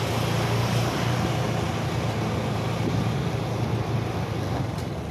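Motorcycle engine running steadily at low road speed, a constant low hum, with road and wind noise from riding along.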